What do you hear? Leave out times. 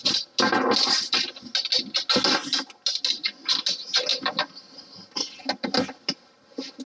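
Small plastic bags of diamond-painting drills rustling and crinkling in irregular handfuls as they are picked up, shuffled and set down, the drills shifting inside them.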